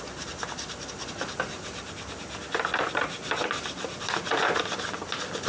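Fingertips scratching and rubbing on a sheet of paper: faint at first, then a run of short scratches over the last three seconds.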